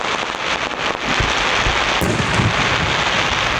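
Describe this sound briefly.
Aerial fireworks.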